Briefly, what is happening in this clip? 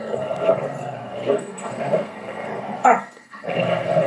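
Dogs growling in play while tugging on a rope toy.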